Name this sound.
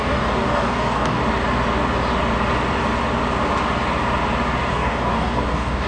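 background noise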